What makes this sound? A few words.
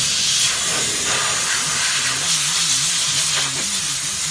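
compressed air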